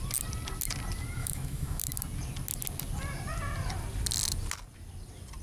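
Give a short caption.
Abu Garcia Black Max 3 baitcasting reel being cranked to retrieve a lure, with a run of irregular sharp clicks and ticks from its handle and gears.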